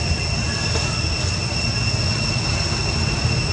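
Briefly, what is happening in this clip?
Outdoor ambience: a steady, high-pitched insect drone holding one pitch, over a low rumble.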